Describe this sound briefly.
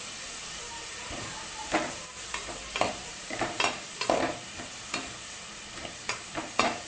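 Chopped onion, green chilli, garlic and ginger sizzling in hot oil while they are sautéed until soft.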